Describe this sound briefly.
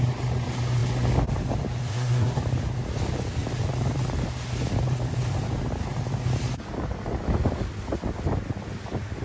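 Wind buffeting the microphone over open sea.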